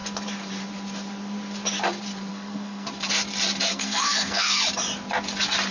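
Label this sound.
fabric rustling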